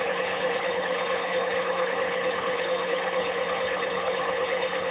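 Metal lathe taking a facing cut across a twin-plate tractor clutch's intermediate plate, running steadily. The large plate resonates and the cut chatters, giving a constant hum with a strong ringing tone.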